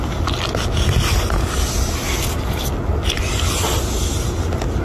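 Handling noise: a quick run of light clicks and knocks in the first second and a half, then faint rubbing and scraping.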